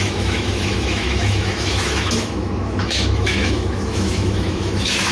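Water running from a kitchen tap into a bowl being rinsed in the sink. The stream thins briefly about halfway through, and there is a louder rush of water near the end.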